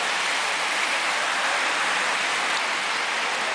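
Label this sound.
bicycle tyres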